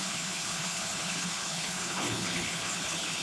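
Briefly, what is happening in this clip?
Passenger coaches of a steam-hauled train running past, wheels clattering rhythmically over the rail joints.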